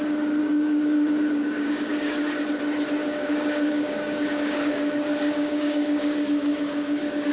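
Boeing 777's Pratt & Whitney PW4084 turbofans running at taxi power as the airliner rolls past: a steady drone with higher whining tones over a rush of jet noise.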